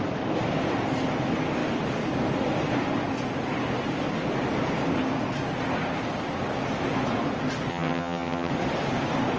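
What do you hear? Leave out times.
18-litre square tinplate can body line running: steady, loud machine clatter and hum from the can-forming machines and conveyors, with a few faint sharp clicks.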